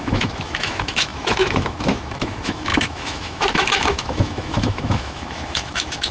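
Irwin Quick-Grip one-handed bar clamps being put on a glue-up and tightened: scattered plastic-and-metal clicks and clacks, with two short runs of quick clicks as the trigger handles are pumped.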